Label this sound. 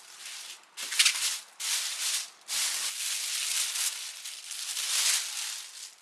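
plastic sheet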